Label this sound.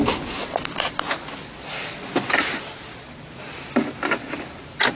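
button clicks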